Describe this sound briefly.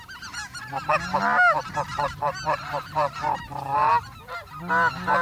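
Canada goose calling: repeated honks and short clucks, some bursts loud and close.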